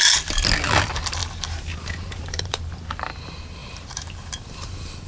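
A domestic cat crunching dry kibble from a bowl: a run of faint, irregular crunches and ticks. A short, loud scuffing noise comes right at the start.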